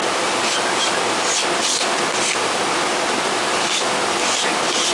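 Plastic card scraping gesso across a stencil on paper: a series of short, irregularly spaced scraping strokes.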